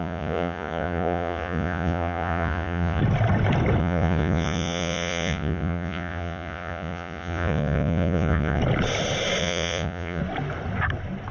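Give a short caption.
Scuba diver breathing through a regulator underwater.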